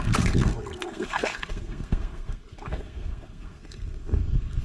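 A hooked smallmouth bass splashing and thrashing at the water's surface as it is reeled in, loudest in the first second and a half, with smaller splashes about two seconds and four and a half seconds in.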